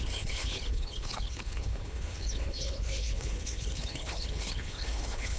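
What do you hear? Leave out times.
Light rustling and small clicks of a woven plastic sack of onions being tied shut by hand, under faint distant animal calls.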